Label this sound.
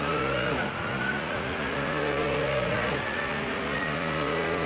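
race car engine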